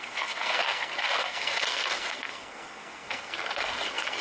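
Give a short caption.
Paper being torn and crumpled in several bursts and pushed into a small metal wood stove as kindling.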